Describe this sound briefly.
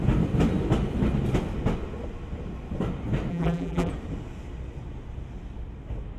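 JR East 205 series electric train passing close by, with a low rumble.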